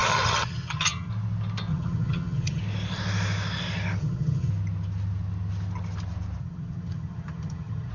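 MAP gas torch flame hissing for a moment at the start, cut off abruptly. Then a steady low rumbling drone carries on, with a few light metallic clicks and knocks from a breaker bar and 36 mm socket worked against a seized CV axle nut that won't break loose.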